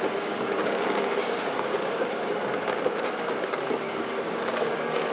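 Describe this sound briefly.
Caterpillar hydraulic excavator working: the diesel engine runs steadily with a held hum, and there are a few sharp metallic clanks.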